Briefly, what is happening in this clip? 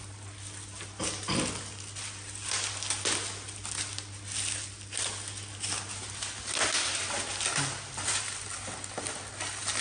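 Bubble wrap and plastic packaging rustling and crinkling as a laptop is handled and unwrapped by hand, with scattered sharp crackles and taps. A steady low hum runs underneath.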